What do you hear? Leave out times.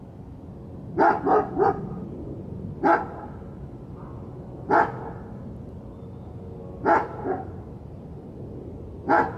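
A dog barking repeatedly: short sharp barks, a quick group of three.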